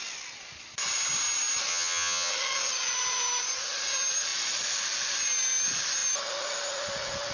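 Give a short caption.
Power tools carving a wood block, in several spliced takes.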